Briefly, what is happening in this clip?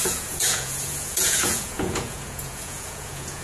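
Raw chicken pieces hitting hot butter in a metal pot.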